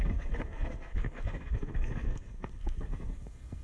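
Rumbling wind and handling noise on the camera microphone with irregular thumps, easing about two and a half seconds in to a few scattered sharp clicks.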